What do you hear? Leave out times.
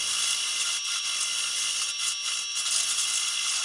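Bowl gouge cutting away the tenon on the bottom of a large spalted pecan bowl spinning on a wood lathe: a continuous hiss of hard, dry pecan being cut, over a steady whine from the running lathe, with a few brief breaks as the tool is lifted.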